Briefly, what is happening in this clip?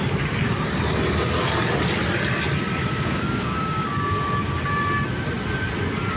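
Street traffic on a wet road: motorcycles and cars running and passing close by, with tyre noise on the wet asphalt.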